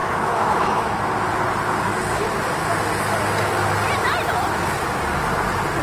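Steady hubbub of a busy crowd, many people talking at once with no single voice standing out.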